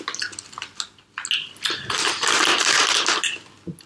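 Crisp packet crinkling in a hand and crisps being crunched: a run of quick, clicky crackles, densest about two to three and a half seconds in.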